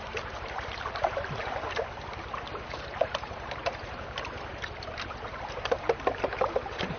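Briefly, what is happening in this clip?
Water sloshing and splashing as a wooden gold pan is swirled and tipped in shallow muddy water, washing sediment out over the rim.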